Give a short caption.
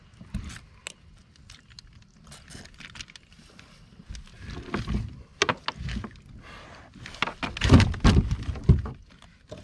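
Irregular knocks, clicks and thumps on a kayak.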